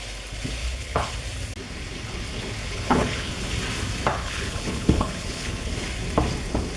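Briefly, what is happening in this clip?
Shredded chicken with onion and tomato sizzling in a ceramic-lined frying pan while being stirred with a wooden spoon: a steady frying hiss with a few short knocks of the spoon against the pan.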